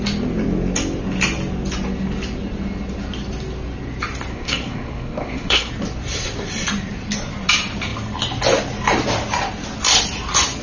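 Eating sounds: fingers picking through rice and chicken fu yung hai, with scattered soft clicks and wet smacks. The loudest come about nine and a half seconds in, as a handful goes into the mouth.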